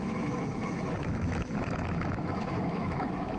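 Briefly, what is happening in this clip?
Steady rush of wind and road noise on a bike-mounted camera as a road bike is ridden at about 24 to 26 mph.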